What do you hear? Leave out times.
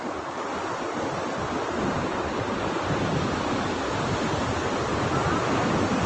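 Ocean surf breaking and washing up a sandy beach.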